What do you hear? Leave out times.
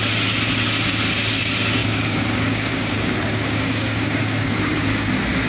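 A fire engine's motor running steadily, a constant low hum with a hiss over it.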